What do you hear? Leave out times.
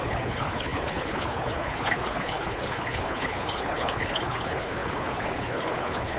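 A little water swirled around inside a small metal camp pot, sloshing against its sides with scattered light ticks, as the pot is rinsed of food residue.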